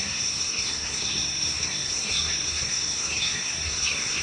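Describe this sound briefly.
Nature ambience: a steady high insect drone.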